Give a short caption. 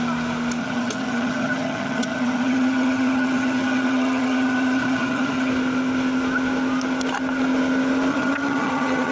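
Small ferry boat's engine running hard at speed with water rushing along the hull.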